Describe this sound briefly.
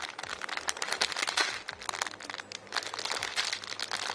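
Clear plastic packaging bag crinkling as hands squeeze the foam squishy sealed inside it: a dense, continuous run of small crackles.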